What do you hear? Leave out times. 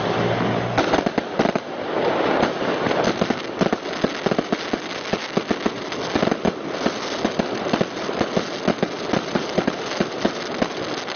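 Fireworks going off in rapid succession: a dense, unbroken crackle of small reports.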